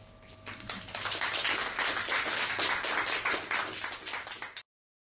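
Audience applauding. It swells from scattered claps in the first second into steady clapping, then cuts off abruptly near the end.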